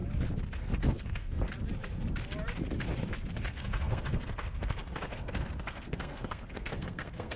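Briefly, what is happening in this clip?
Running footfalls on a dirt and gravel road, picked up close by a camera carried on a running person, as a fast, uneven stream of crunching steps over a low wind rumble on the microphone.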